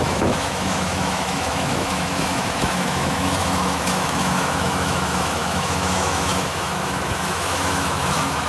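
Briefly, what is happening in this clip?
Yanmar SA221 compact tractor's three-cylinder diesel engine running steadily under load, driving a PTO-powered rear finish mower cutting tall grass.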